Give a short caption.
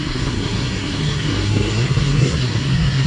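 BMW S1000RR's inline-four engine running as the motorcycle pulls up close and idles.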